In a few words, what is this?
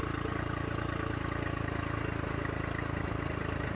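outboard motor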